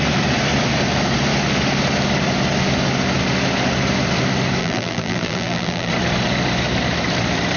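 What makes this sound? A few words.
airplane engine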